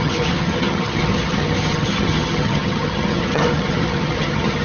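Soft scratchy rubbing of a cloth wiped over the metal outer barrel of an airsoft pistol, with one sharp click about three and a half seconds in.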